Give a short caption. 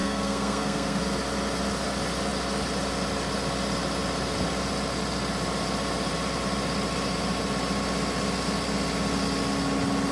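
Excavator diesel engine running steadily, an even hum whose pitch does not change.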